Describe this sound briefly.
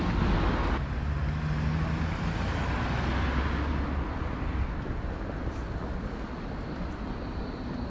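City road traffic: motor vehicles passing with a steady low rumble.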